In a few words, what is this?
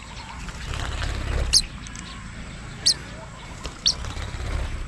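wind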